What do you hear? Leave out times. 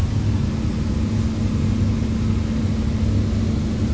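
Concrete mixer truck's diesel engine running steadily, heard from inside the cab as a low, even rumble.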